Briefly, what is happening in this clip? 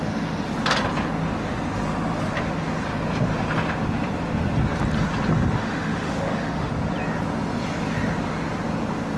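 JCB 3DX backhoe loader's diesel engine running steadily under load as the backhoe works, with scattered sharp clanks and knocks from the machine's arm and bucket.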